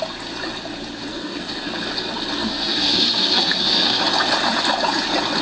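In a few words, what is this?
water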